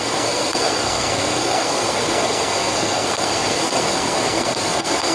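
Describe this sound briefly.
Steady rushing of river water.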